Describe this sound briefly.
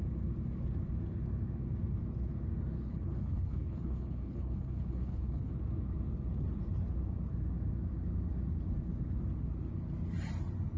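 Engine and road rumble of a moving car heard from inside its cabin, steady throughout, with a few short knocks now and then.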